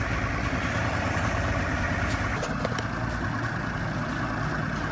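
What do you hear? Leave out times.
Boat engine running steadily, heard from aboard the vessel as a low hum.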